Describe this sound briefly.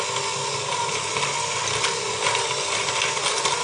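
Electric hand mixer running steadily, its beaters creaming butter with powdered sugar in a glass bowl, with a few faint ticks.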